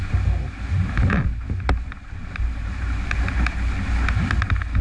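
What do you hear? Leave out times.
Strong wind buffeting the microphone of a camera fixed to a 29er skiff, in a loud gusting rumble. Water rushes and splashes along the hull as the boat sails fast through chop.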